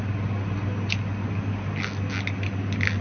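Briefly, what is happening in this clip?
Hard plastic Lego dinosaur figure parts clicking as they are handled and snapped together.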